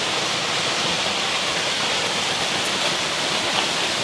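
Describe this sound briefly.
Waterfall rushing steadily, an even, unbroken wash of falling water.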